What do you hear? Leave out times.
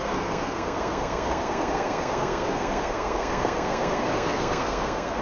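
Small waterfall pouring into a pond: a steady, unbroken rush of white water.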